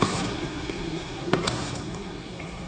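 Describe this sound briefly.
Automatic flat-surface labelling machine running.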